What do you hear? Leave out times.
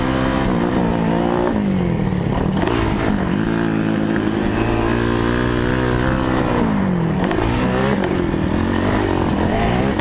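Kawasaki KX250F motocross bike's four-stroke single-cylinder engine, heard close up from the rider's chest, revving up and dropping back again and again as it is ridden hard round a dirt track.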